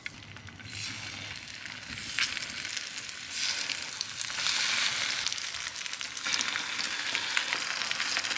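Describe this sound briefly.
Egg-dipped gimbap slices frying in oil in a pan.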